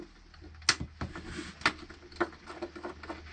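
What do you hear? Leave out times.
A small screwdriver and crimped cable lugs clicking and scraping against a plastic 12-volt fuse block as wires are screwed onto its terminals. The sharp clicks and taps come irregularly, in quick clusters.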